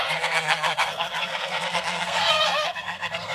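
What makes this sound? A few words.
waterfowl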